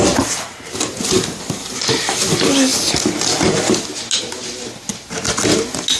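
Rustling and irregular light clicks and knocks of hands rummaging through a cardboard mailing box and handling small items from it, with a louder knock about a third of half a second in.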